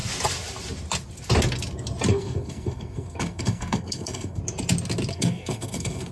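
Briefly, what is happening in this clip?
Snap-off utility knife scraping and cutting around a fitting on a sink deck, with irregular small clicks and taps of the blade and handled parts, and a few sharper clicks.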